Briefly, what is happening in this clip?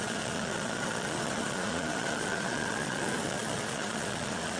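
Upright vacuum cleaner running steadily on carpet with its head set to the lowest height, a steady motor hum with a thin high whine over the rush of suction.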